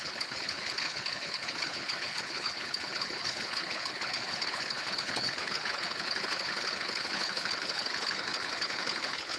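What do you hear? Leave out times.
Vintage stationary engines running steadily, with a fast, even knocking beat.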